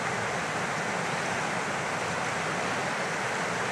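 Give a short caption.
Steady rushing of a fast-flowing river running over rapids, unbroken and even throughout.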